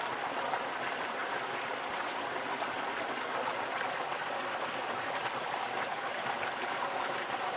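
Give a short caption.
Small waterfall spilling over mossy rocks into a shallow pool: a steady rush of splashing, trickling water, with an occasional sharper splash.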